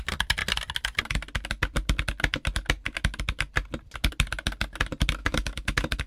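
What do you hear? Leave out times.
Fast, continuous typing on an MK870 mechanical keyboard with JWK Black linear switches and DCX keycaps: a dense clatter of keystrokes. The sound alternates between the stock steel-plate build and the polycarbonate-plate build.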